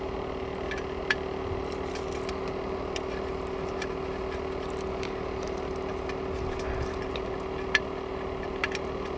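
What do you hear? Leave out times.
A steady background hum with a few light clicks and taps now and then, from small parts and a soldering iron handled on a metal work surface.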